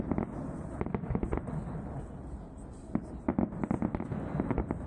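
Fireworks salute: volleys of shell bursts and crackling in quick succession. They thin out for a moment in the middle, then come thick again.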